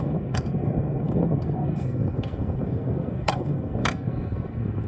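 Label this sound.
scooter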